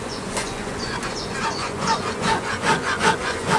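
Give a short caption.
Honeybees humming over an open hive.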